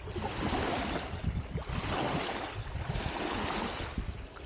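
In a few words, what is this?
lake waves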